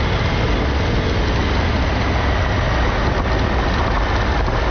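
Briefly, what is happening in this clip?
Honda Africa Twin twin-cylinder motorcycle engine running while riding a gravel track, heard under heavy wind rumble on the bike-mounted camera's microphone.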